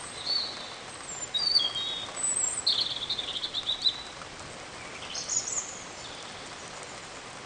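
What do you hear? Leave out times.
Small birds chirping and singing.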